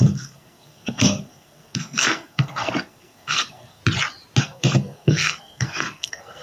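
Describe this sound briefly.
Chewing and lip-smacking while eating a corn tamale: a run of irregular short smacks and clicks.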